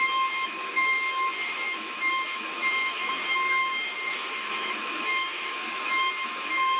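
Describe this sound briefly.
CNC router spindle running at speed, its bit cutting a relief pattern into a wooden board: a steady high-pitched whine over a continuous hiss of cutting.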